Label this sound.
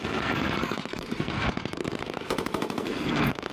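machine gun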